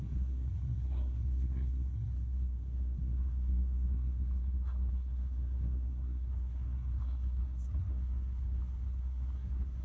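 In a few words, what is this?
car engine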